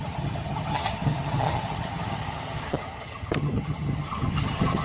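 Electric multiple-unit local train approaching: a steady low rumble of wheels on rail with a few sharp clacks, the two loudest about three seconds in and half a second apart.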